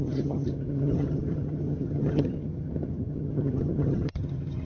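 A car driving on a dirt road, heard from inside the cabin: a steady low rumble of engine and tyres. The sound cuts out for an instant about four seconds in.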